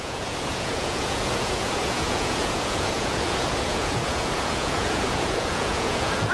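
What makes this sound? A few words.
wind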